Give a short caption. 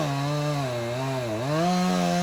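Two-stroke chainsaw running and cutting into a pine trunk, its engine speed rising and falling over and over as the throttle is worked, with several brief dips toward idle.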